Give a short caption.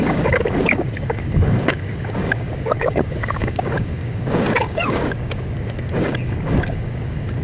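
Old cabinet sewing machine stitching cloth: irregular clicks and short squeaks from the mechanism and the fabric being fed.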